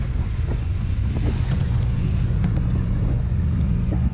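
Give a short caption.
Snowmobile engine running at a steady drone while towing a sled across snow, heard from the sled behind it, over an even rushing noise of the ride.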